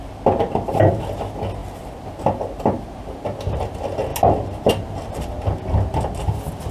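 Hand tools and metal parts being handled during rear-axle removal: scattered irregular clicks and knocks, the loudest a little past four seconds in.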